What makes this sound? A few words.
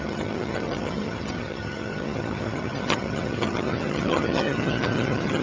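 airplane cabin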